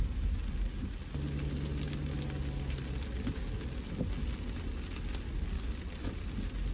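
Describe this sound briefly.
Heavy rain pattering on a road vehicle, with scattered sharp drops over a dense rumble of road noise.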